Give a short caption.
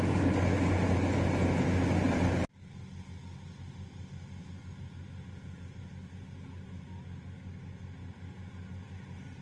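Kubota DC-95 rice combine harvester running under load while cutting, close by: a loud, steady diesel drone of engine and threshing machinery.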